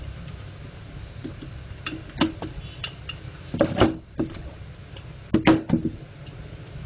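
Plastic housing of a laser printer imaging drum unit knocking and clattering against a table as it is handled and set down: a few light clicks about one and a half seconds in, then two louder clatters around three and a half and five and a half seconds in, over a steady low hum.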